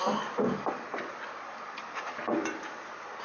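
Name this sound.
liquid pouring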